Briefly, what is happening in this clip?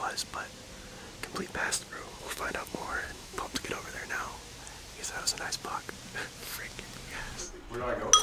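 A man whispering in a low, breathy voice, with a few short high chirps and light clicks between his words.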